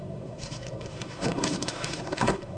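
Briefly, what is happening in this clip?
Light taps and clicks of craft supplies being handled on a tabletop scattered with painted index cards.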